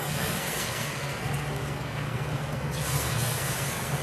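Sweet banana pakoda batter sizzling as it is dropped into hot oil in a kadhai for deep-frying, the sizzle swelling again about three seconds in as another spoonful goes in, over a steady low hum.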